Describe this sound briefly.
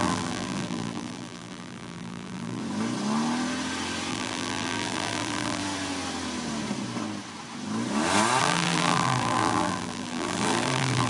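2008 Toyota Yaris's 1.5-litre four-cylinder engine, with variable valve timing, being revved from idle again and again. There are about seven or eight rises and falls in pitch.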